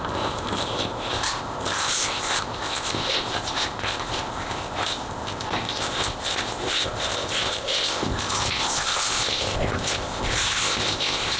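Fabric rustling and Velcro crackling as hands press and tuck the edge of a Ford Bronco soft top down along the door frame, with scattered small clicks. The noise gets louder about eight and a half to ten and a half seconds in.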